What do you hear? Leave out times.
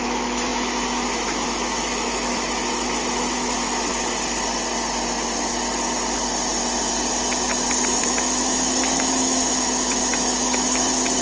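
Heavy semi tanker truck's diesel engine running at high revs under load while bogged in deep mud.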